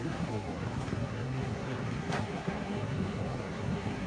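Steady street din of traffic rumble and hum, with one sharp click a little over two seconds in.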